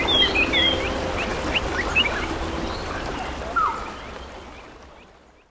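Wild birds calling in a riverside chorus of many short chirps and whistles, with one lower call sliding downward a little before the sound fades out, about four seconds in.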